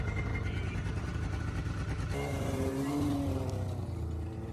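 Arctic Cat 600 snowmobile's two-stroke engine running, being broken in gently after a top-end rebuild with new cylinders, pistons and power valves. A little over halfway through the sound changes and the engine note slowly falls in pitch as the sled eases off.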